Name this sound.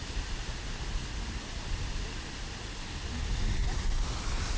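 waterfall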